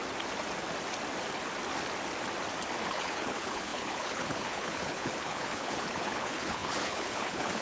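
Franconia Brook's open water rushing steadily past shelves of snow-covered ice.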